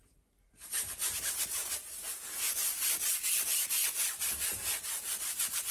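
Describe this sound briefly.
Stiff flat bristle brush scrubbing oil paint onto a canvas in quick back-and-forth strokes, a dry rubbing sound.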